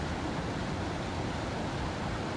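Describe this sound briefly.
Steady rushing of flowing water, an even unbroken roar such as a river current or rapids.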